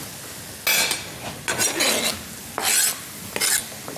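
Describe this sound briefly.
A kitchen knife scraping sliced tomatoes off a plastic cutting board into a frying pan.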